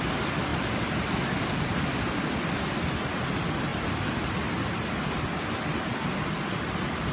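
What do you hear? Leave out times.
Waterfall cascades pouring over rock ledges.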